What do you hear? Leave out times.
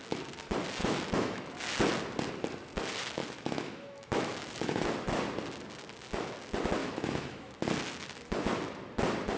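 Aerial fireworks going off in rapid succession.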